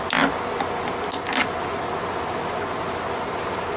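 Two short, sharp clicks about a quarter second apart, a little over a second in, from small objects being handled on a table, over a steady low hiss of room tone.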